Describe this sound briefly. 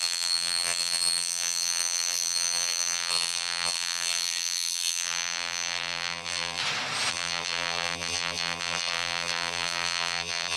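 Freight train of hopper wagons rolling past, a steady rolling rumble and rattle of wheels on rail.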